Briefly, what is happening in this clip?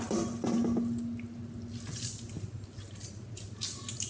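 Sticky slime being squished and pulled by hand in a stainless steel mixing bowl, with small wet clicks.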